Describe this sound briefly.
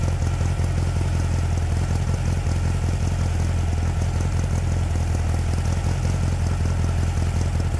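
Turbocharged air-cooled VW Beetle flat-four engine running steadily at an even, unchanging pitch.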